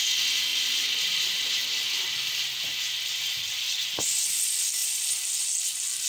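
Ghee sizzling on a hot dosa tawa, a steady hiss. A single short knock comes about four seconds in, and the sizzle turns sharper after it.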